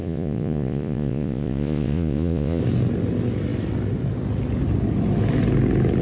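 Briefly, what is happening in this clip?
A procession of motorcycles, mostly big touring bikes, rides past one after another, with loud, steady engine rumble. Several bikes pass close, each swelling and fading in loudness as its engine note sweeps by.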